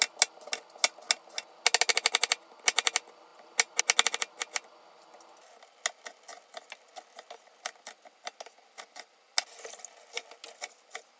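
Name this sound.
knife chopping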